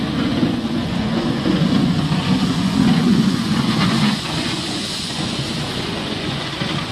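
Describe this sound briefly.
Ram 3500 pickup's Cummins turbo-diesel engine working under load as its SnowEx plow blade pushes and scrapes wet, heavy slush along the pavement, with a continuous scraping hiss over the engine.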